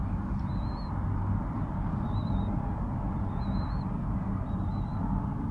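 Dove chicks peeping: short, thin, wavering high-pitched peeps, about one a second, over a steady low hum.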